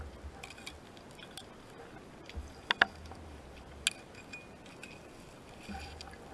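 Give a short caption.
Underwater sounds of a spearfishing dive: low rumbles of water moving against the camera and scattered sharp clicks and knocks.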